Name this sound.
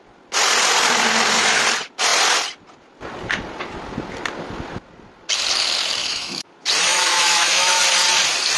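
jigsaw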